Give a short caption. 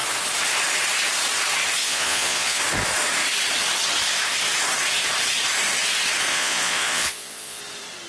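Excel Dryer Xlerator hand dryer blowing a loud, steady rush of air, triggered by hands under its sensor.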